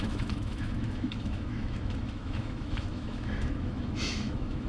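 Steady low rumble of wind buffeting the microphone and tyre noise from a bicycle being ridden, with a few faint ticks and one short high squeak about four seconds in.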